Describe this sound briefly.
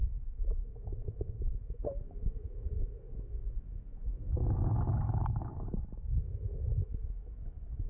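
Muffled rumbling and gurgling of moving water picked up by a camera held underwater while snorkeling.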